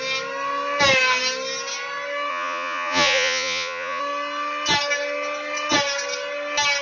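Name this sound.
electric planer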